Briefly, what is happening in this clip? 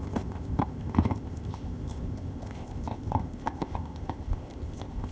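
Pit bull gnawing a green bone-shaped chew toy.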